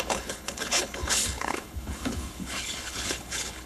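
Handling noise under a car's dashboard: rustling, scraping and scattered sharp clicks of plastic trim and wire as a wire is fed through, with one loud click about a second in, then softer scuffs.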